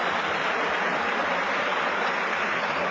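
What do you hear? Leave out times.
Crowd applauding, a steady even patter of clapping.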